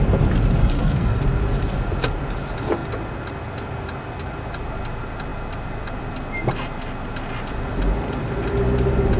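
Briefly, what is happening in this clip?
Cabin of a 2005 Honda Civic coupe on the move.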